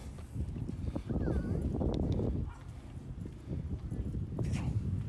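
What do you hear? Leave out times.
Wind buffeting the microphone in a steady, gusting low rumble, with brief indistinct voices of people nearby.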